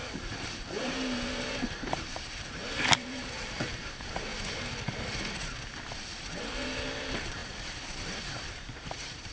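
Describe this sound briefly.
Jet ski engine running at speed, its pitch wavering up and down as the hull rides over the chop, under a constant rush of water spray and wind. A few sharp knocks.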